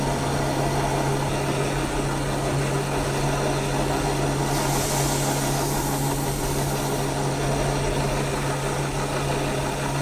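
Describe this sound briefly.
Metal lathe taking a heavy roughing cut on steel bar: the motor and drive hum steadily under the scraping, grinding noise of the tool cutting. The cut is being forced without lubricant, which leaves a chattery finish.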